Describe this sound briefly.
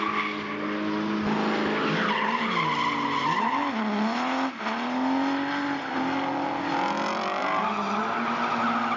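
Old Mercedes-Benz saloon drifting: the engine revs drop and climb again several times between long stretches held high, over continuous tyre squeal.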